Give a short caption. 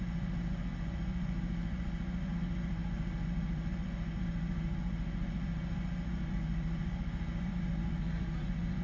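Rally Miata's engine idling steadily at constant revs.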